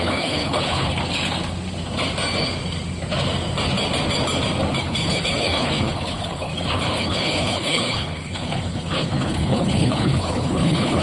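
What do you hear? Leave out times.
Heavy diesel engines running steadily.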